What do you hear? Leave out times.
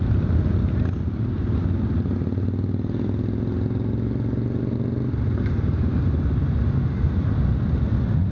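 Honda Valkyrie F6C's flat-six engine running at low road speed, with wind noise over the microphone.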